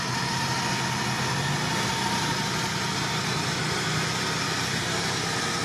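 Engine of a lifted UAZ off-roader running steadily as the vehicle rolls slowly forward.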